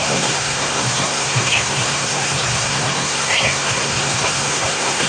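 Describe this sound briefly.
Steady rush of a small waterfall splashing into a pool.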